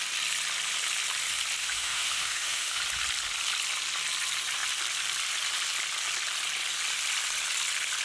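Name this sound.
frying food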